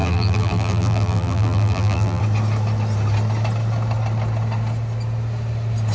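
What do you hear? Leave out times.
Diesel engines of heavy earthmoving machines, a dump truck and a Komatsu D31P bulldozer, running hard at work.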